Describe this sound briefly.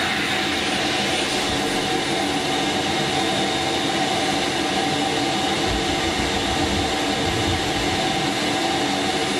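Vacuum cleaner running steadily, its hose nozzle held against a drywall ceiling to catch dust as a keyhole saw cuts a hole.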